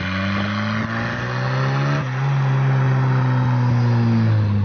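Volvo 740 drift car's engine pulling hard, climbing in revs for about two seconds, then a gear change and a steadier pull as the car drives past.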